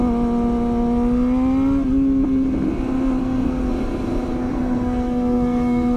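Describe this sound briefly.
Kawasaki Ninja sportbike engine heard from the rider's seat, its revs rising and falling slowly through the turns, with a few short dips in pitch. A steady low rush of wind runs under the engine.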